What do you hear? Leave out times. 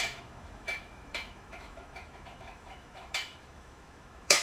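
Hammer striking a steel punch to mark a jackshaft's pillow-block bearing housing: a few light taps.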